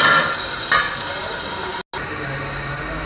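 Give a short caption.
A metal lid clinks a few times as it is set on a kadai of frying tomato masala. Later the masala sizzles in the pan.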